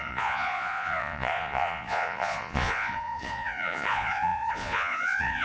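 Siberian husky howling and yowling without pause in a string of wavering calls that slide up and down in pitch, complaining while being bathed.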